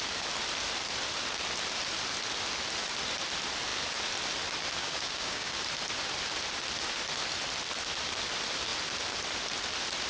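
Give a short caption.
Steady rain falling in a forest: an even hiss sprinkled with many separate sharp drop hits.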